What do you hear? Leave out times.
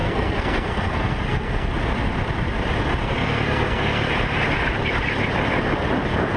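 Racing kart engine at speed as heard from the kart itself.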